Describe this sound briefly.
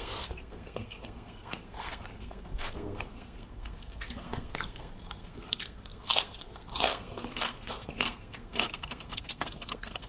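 Close-miked eating sounds: irregular wet chewing, lip smacks and crunches as rice and fish curry are eaten by hand.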